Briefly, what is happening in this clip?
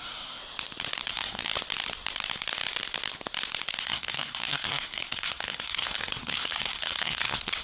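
Ground fountain firework hissing steadily as it sprays sparks.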